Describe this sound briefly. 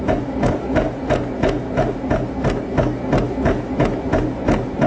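Fists working a speed bag.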